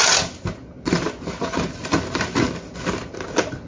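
Empty cardboard cartons being handled: a loud rustle right at the start, then a run of irregular crinkles and light knocks as they are gathered and set down.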